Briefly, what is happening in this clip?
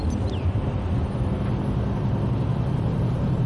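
Steady low rumble of a car's engine and tyres heard from inside the cabin while driving, with faint short high chirps now and then over it.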